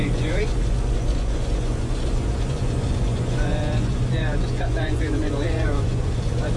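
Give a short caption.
Combine harvester running steadily while cutting wheat, a constant low drone of engine and threshing gear heard from inside the cab.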